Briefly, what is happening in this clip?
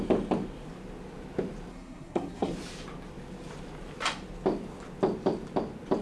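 Stylus tapping and clicking on a tablet screen while handwriting.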